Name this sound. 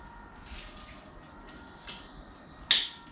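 wire connector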